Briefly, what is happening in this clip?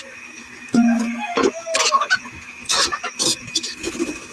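A metal spatula clanks and scrapes against a metal wok in sharp, irregular knocks as gizzards and liver are stirred.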